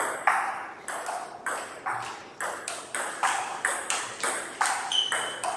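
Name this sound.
table tennis ball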